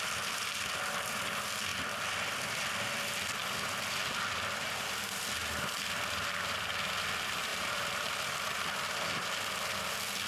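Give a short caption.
Tractor engine running steadily under load, with its hydraulic mounted chopper spinning as it shreds old Christmas trees.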